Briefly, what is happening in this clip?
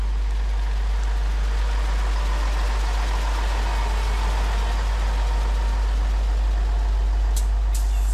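A 1978 Scania 111 truck's straight-six diesel engine running with a steady low rumble as the truck drives about.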